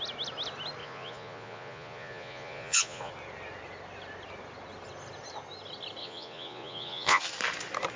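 Birdsong in the background, cut by two sharp single cracks, one about two and a half seconds in and a louder one about seven seconds in, then a quick run of sharp knocks near the end.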